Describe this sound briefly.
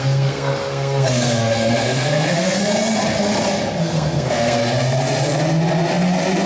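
Rally car engine revving hard, its pitch climbing and dropping several times as it accelerates and lifts off.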